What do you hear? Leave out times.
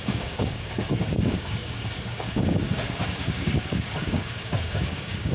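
Railway passenger carriage running along the track, heard at an open window: a steady low rumble of the wheels with irregular clickety-clack over the rails.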